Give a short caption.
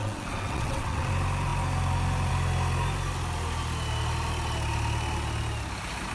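JCB 3DX backhoe loader's diesel engine running as the loader works.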